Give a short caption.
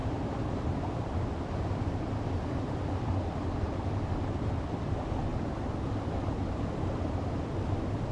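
Waterfall: water falling and splashing in a steady, unbroken rush, heaviest in the low and middle range.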